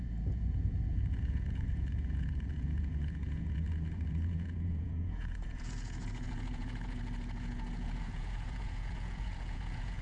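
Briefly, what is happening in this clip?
DN Solutions SMX 3100ST mill-turn dry-turning a heavy cast iron brake rotor blank with a ceramic insert.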